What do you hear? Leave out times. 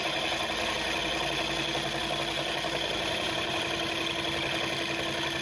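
Milling machine running steadily as a 38 mm indexable face mill at 800 rpm takes a light finishing pass across a metal plate held in a vise. Several constant tones sit over an even machine noise.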